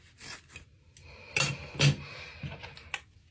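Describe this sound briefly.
Haircutting scissors snipping through strands of hair, a dozen or so short crisp cuts in quick succession.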